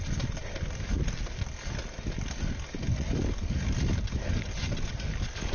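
Mountain bike rolling over a rocky gravel trail: a continuous low rumble from the tyres and wind on the microphone, with frequent small clicks and rattles from stones and the bike.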